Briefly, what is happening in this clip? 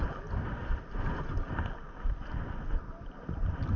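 Steady rush of river water around a kayak.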